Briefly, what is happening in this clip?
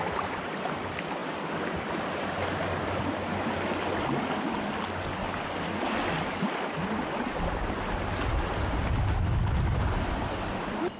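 Flowing river water, an even rushing hiss.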